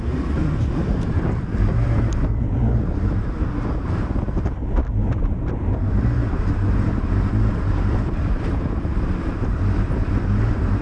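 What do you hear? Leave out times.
Wind buffeting the microphone of a moving motor scooter, over the steady running of the Yamaha Cygnus 125's single-cylinder engine.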